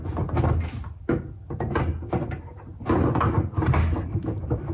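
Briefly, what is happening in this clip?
Irregular metallic knocks and rattles from the trunk latch and handle mechanism of a 1949 Chevrolet Fleetline being worked from inside the trunk.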